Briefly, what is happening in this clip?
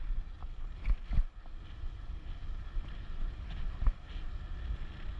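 Wind rushing over the camera microphone of a fast-moving e-bike, a steady low buffeting rumble mixed with tyre noise on pavement, broken a few times by short sharp knocks and rattles from the bike going over bumps.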